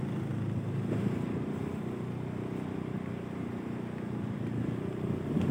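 Steady low engine hum, even and unchanging.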